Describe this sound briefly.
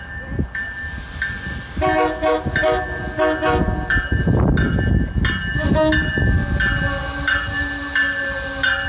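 MBTA commuter train arriving with a multilevel cab car leading.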